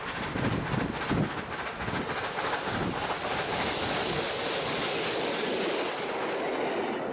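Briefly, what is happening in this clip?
Garden-scale model train, a red diesel locomotive with wagons, running along its outdoor track: a quick clicking rattle of wheels over the rails.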